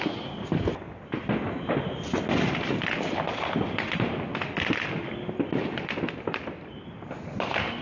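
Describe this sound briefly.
Fireworks and firecrackers going off one after another, a steady run of pops and bangs.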